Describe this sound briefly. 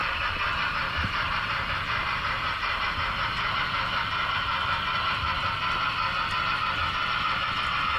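Paragon 3 DCC sound decoder in a Broadway Limited Imports N scale USRA steam locomotive model, playing steam chuff and hiss through its tiny onboard speaker as the model runs, slowly growing louder as it approaches.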